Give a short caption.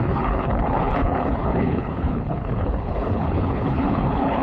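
Westland Sea King helicopter hovering, its rotors and engines running steadily.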